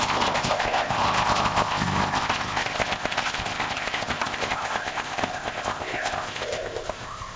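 Steady rush of river water, with faint distant voices talking throughout.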